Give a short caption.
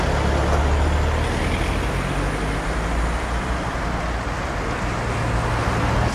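Road traffic going past: a continuous low rumble of vehicles.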